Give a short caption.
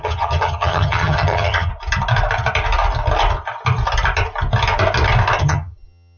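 Rapid typing on a mechanical keyboard: a dense run of key clicks.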